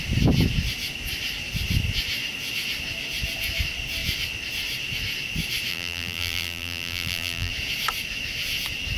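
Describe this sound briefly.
Night chorus of crickets and other insects: a steady, high-pitched pulsing trill.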